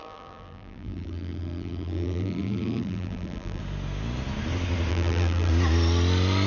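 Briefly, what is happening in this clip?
Yamaha FZ6 Fazer's 600 cc inline-four engine.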